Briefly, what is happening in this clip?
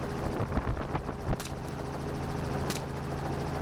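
Helicopter in flight, its engine and rotor making a steady drone.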